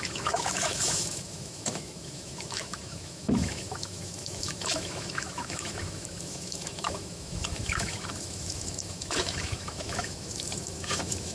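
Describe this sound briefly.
Canoe paddling on calm water: irregular paddle strokes with water dripping and trickling off the blade.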